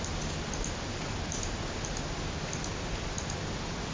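Computer mouse button clicking at irregular intervals, often in quick pairs, as pieces are selected with the left button. A low steady hum runs underneath.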